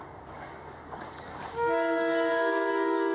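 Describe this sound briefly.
Budd RDC self-propelled diesel railcar sounding its multi-note horn for a road crossing.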